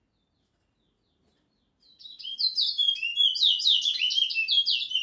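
A caged towa-towa (chestnut-bellied seed finch) singing: starting a little over one and a half seconds in, one fast, continuous run of high, quick chirping and warbling notes lasting about three and a half seconds, stopping just before the end.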